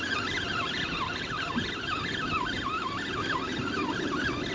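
Spinning fishing reel being cranked to bring in a hooked fish: a wavering gear whine that rises and falls quickly and repeatedly, over steady wind and water noise.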